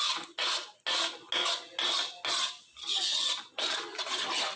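A spoon scraping and stirring through thick cashew gravy in a metal kadhai, in repeated strokes of about two a second.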